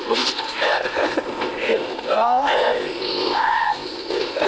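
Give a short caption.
Several young people's voices calling out and chattering excitedly, with rising and falling shouts.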